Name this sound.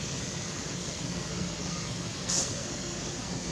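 background noise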